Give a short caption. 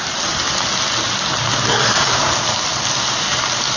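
Stir-fried ramen noodles sizzling in a stainless steel pot while a metal spoon stirs and tosses them, with a few sharp clinks of the spoon against the pot.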